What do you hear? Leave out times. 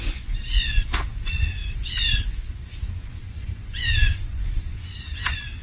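A bird calling: short, falling chirps in quick groups of two or three, repeated several times, with a few brief scrapes between them.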